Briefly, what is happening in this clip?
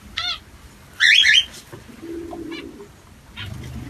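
Aviary birds calling.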